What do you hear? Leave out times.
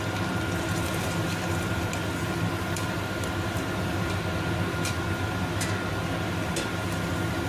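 Kitchen cooker-hood extractor fan running with a steady hum and a thin high whine, over hot frying oil. A few sharp clinks of a metal spatula against the steel pot.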